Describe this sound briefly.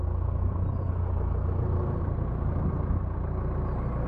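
Farm tractor engine running steadily at a low pitch while towing a wheeled machine.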